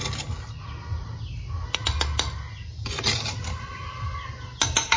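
Spoon knocking against the rim of a bowl to shake off blended tomato: two quick runs of about four sharp clicks, the second near the end.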